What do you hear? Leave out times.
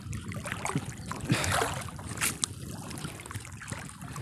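Water splashing and dripping as a wet monofilament fishing net is pulled out of the lake by hand over the side of a small boat.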